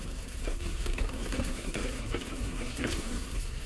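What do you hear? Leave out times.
Mountain bike ridden down a rocky dirt trail: wind rumbling on the microphone over tyres crunching on dirt and rock, with the bike rattling and clicking over the bumps.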